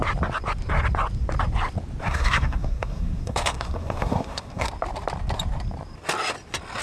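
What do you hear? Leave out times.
Thick mashed potato being stirred and beaten with a wooden spatula in a small Trangia Mini pan: an irregular run of wet scraping strokes, with a few sharp clicks of the utensil against the pan.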